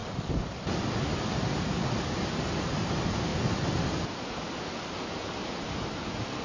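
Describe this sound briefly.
Steady rushing and hissing of boiling water and steam at a hot spring.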